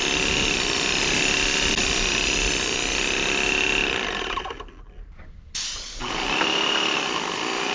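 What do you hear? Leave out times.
Airless paint sprayer running.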